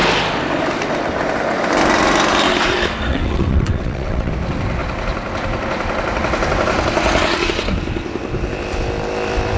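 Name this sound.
vehicles passing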